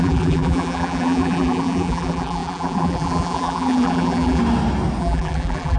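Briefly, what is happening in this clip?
Diesel engine of a 2017 CCC LET2 garbage truck running as the truck drives and idles.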